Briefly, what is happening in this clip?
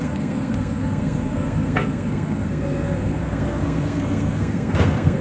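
JCB 3DX backhoe loader's diesel engine running steadily under working load as the backhoe digs soil and dumps it into a tractor trolley. Scattered clunks and knocks from the bucket, arm and falling soil.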